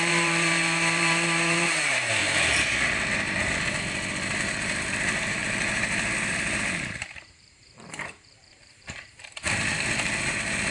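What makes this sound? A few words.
brush cutter engine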